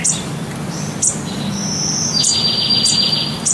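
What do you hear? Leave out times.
Birdsong ambience.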